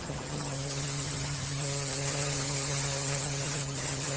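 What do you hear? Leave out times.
Quadcopter drone's motors and propellers humming steadily as it hovers and drifts, heard from its onboard camera, the pitch wavering with throttle, over wind noise on the microphone.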